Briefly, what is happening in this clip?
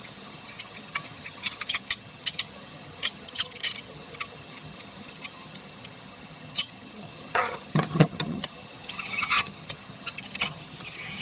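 Camping gear handled during a screen tarp setup: a string of light clicks and clinks.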